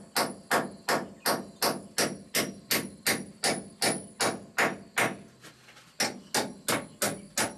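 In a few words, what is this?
hammer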